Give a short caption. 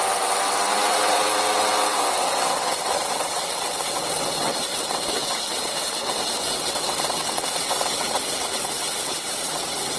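Small motorcycle engine running under way, a buzzy, saw-like drone.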